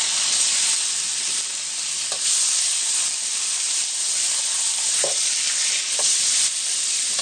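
Slices of Australian beef searing in a very hot wok, a loud steady sizzle, with a few light clinks of the metal ladle against the pan.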